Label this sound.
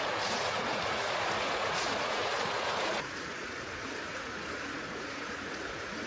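river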